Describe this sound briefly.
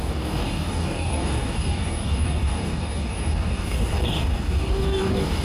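MSRTC BS6 bus underway: a steady low engine drone and road rumble.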